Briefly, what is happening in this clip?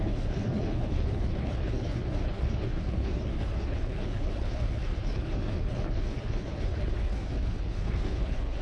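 Boeing 777-200ER's Rolls-Royce Trent 892 engines and airframe rumbling, heard inside the cabin during the landing rollout as the jet slows on the runway.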